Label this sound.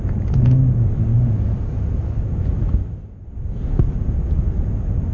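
rumble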